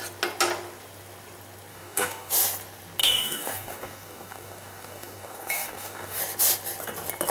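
Metal ladle clinking and scraping against the inside of a metal cooking pot, in scattered strokes, as herbs are stirred in the boiling kashayam; one stroke rings briefly. A steady low hum runs underneath.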